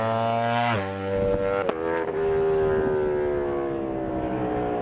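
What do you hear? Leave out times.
Ducati Panigale V4's V4 engine being revved hard in quick throttle blips, with sharp pops between the revs.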